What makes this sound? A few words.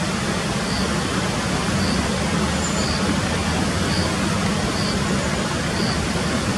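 ambient noise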